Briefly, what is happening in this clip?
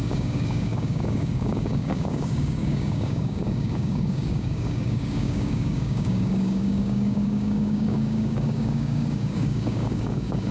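Motorcycle engine running steadily on the move, its note climbing briefly a few times, with wind rushing over the microphone.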